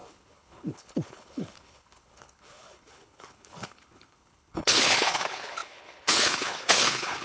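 Three shotgun shots fired at wood pigeons, each with a long echoing tail: one about four and a half seconds in, then two close together about a second and a half later.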